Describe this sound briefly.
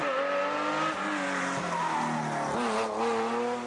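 Historic rally cars at full throttle on a stage. The engine pitch climbs and drops with gear changes in two loud runs.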